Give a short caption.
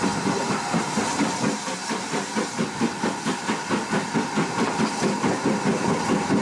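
GWR 4575-class 'Small Prairie' 2-6-2T steam tank locomotive under way, heard up close from the footplate: a loud steady hiss of steam over a regular pulsing beat from the exhaust.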